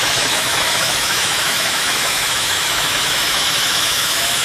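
Steady loud hiss of steam escaping from steam traction engines.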